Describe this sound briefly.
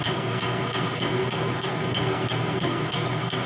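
Air rushing through a burner test rig.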